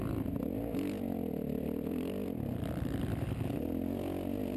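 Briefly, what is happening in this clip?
Dirt bike engine racing on a motocross track, heard from a helmet-mounted camera: the revs climb and drop over and over as the rider accelerates, shifts and slows for turns.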